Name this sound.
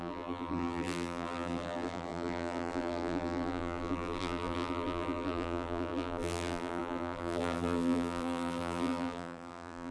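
truck engine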